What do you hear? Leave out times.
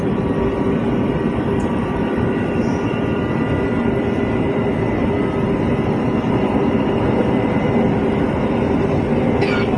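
Moving elevated metro train heard from inside the carriage.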